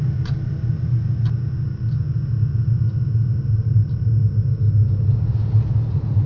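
Low, steady rumbling drone, with a quartz wall clock ticking faintly about once a second that fades away after about four seconds.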